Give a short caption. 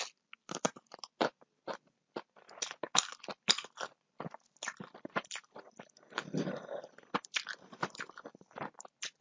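A person chewing food close to the microphone, with many sharp crunchy clicks and mouth sounds following one another irregularly.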